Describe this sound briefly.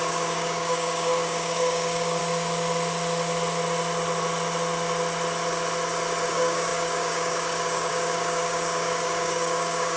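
Homemade Tesla turbine spinning steadily at about 10,000 rpm on 15 psi: a steady hum with a stack of even overtones over a broad hiss. The pitch holds level, matching its unchanging speed.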